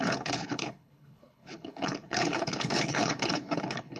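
A hand rummaging through a pile of fidget spinners, the spinners clattering and rattling against each other. It comes in two spells with a short pause about a second in.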